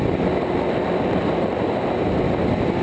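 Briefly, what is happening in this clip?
Propeller engine of a small aircraft running steadily in flight, mixed with the rush of air over a wing-mounted camera.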